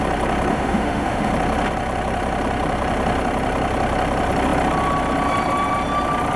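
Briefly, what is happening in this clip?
John Deere 6030 tractor's six-cylinder diesel engine running under load as it tows a dead forklift.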